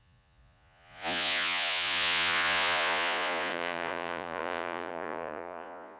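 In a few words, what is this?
rocket motor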